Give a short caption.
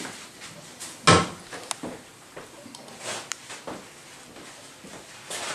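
A few short handling knocks and rustles.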